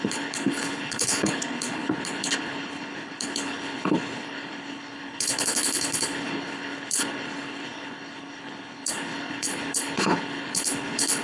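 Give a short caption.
Computer mouse buttons and keyboard keys clicking at an irregular pace, sometimes in quick pairs.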